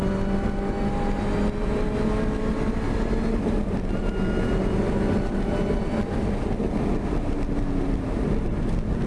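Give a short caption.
R53 Mini Cooper S's supercharged 1.6-litre four-cylinder engine under hard acceleration on track, heard from inside the cabin.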